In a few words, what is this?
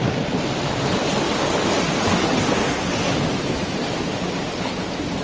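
ocean waves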